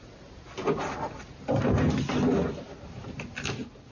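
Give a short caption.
Small hand stapler clacking shut again and again as it staples folded paper pennants onto a yarn string. Between the sharp clicks are the rustle and rub of paper being handled on a table.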